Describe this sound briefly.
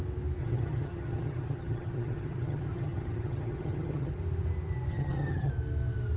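Electric light rail train heard from inside the car: the traction motors whine, rising in pitch as the train pulls away, holding steady at speed.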